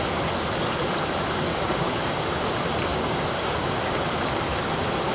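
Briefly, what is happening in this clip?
Steady rushing of creek water flowing over rock.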